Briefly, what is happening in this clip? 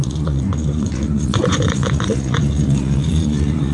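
Dry cat food rattling out of a plastic bottle onto the pavement.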